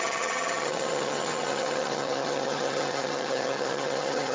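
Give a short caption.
Vertical milling machine taking a cut with a T-slot cutter in metal, a steady machining whine.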